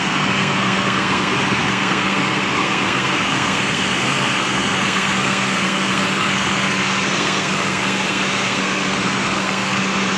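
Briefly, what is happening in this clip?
Diesel generator set running steadily with a constant engine hum and drone.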